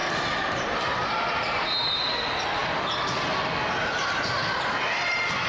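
Volleyball rally in a large sports hall: a steady din of voices and players' calls echoing in the hall, with ball hits and a few short, high sneaker squeaks on the court floor.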